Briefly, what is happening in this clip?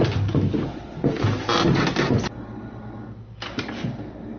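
Footsteps coming down wooden stairs: a run of irregular knocks and thumps.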